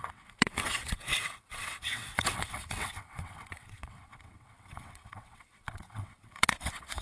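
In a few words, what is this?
pit bike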